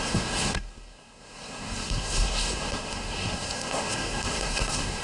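Knitting needles clicking now and then as stitches are worked, over a soft rustle of yarn being handled; one sharp click a little under half a second in is the loudest. The sound drops out briefly just after it.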